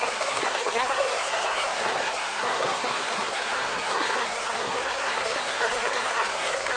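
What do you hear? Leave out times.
Steady rushing of running water, an even hiss with a few faint ticks.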